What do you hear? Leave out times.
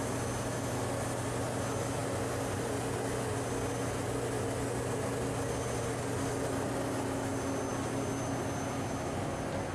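1989 Hurco BMC-20 CNC vertical machining center running its built-in warm-up cycle: a steady machine hum with a low constant tone from the spindle and ball-screw axis drives.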